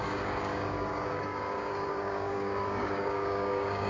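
MiScreen thermal screen maker running while its thermal print head burns the image into the heat-sensitive coated mesh: a faint, steady machine hum made of several steady tones.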